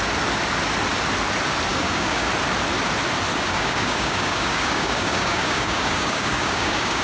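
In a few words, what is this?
stream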